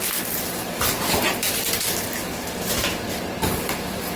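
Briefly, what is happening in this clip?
Cardboard box and plastic-wrapped parts being handled while unpacking: scattered knocks and taps.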